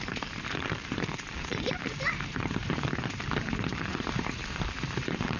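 Hail falling and pattering on an asphalt path and lawn: a dense, irregular stream of small sharp ticks.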